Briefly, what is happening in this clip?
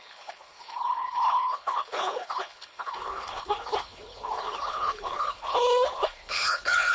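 Chickens.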